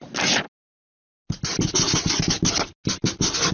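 Writing on paper: a short scrape about half a second in, then a run of quick scratchy pen strokes and a few short strokes near the end.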